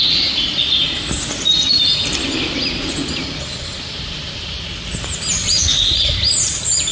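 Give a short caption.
Wild songbirds singing and chirping, many short high calls and trills overlapping one another.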